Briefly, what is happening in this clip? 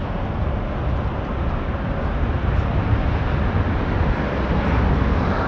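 City street traffic.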